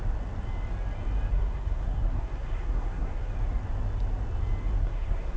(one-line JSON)
{"title": "Dunkerque Port Ouest - DK Port Ouest", "date": "2009-04-15 23:08:00", "description": "Dunkerque Port Ouest. Docks, unloading cargo ships. Zoom H2.", "latitude": "51.02", "longitude": "2.17", "altitude": "2", "timezone": "Europe/Berlin"}